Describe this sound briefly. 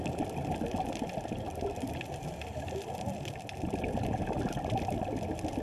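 Scuba diver's regulator breathing and exhaled bubbles, heard muffled through a GoPro's waterproof housing underwater.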